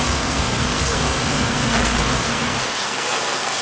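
Steady background hiss with a low hum, which drops away about three seconds in.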